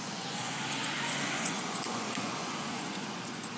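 Steady low outdoor traffic hum that swells gently in the middle, with two light sharp clicks a little over one and a half seconds in.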